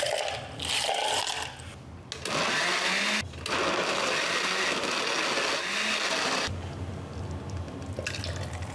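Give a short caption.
Countertop Osterizer blender running on a load of mango, yogurt and crushed ice.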